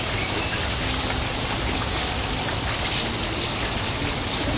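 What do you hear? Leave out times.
Steady background hiss with a continuous high-pitched whine that breaks off briefly a few times.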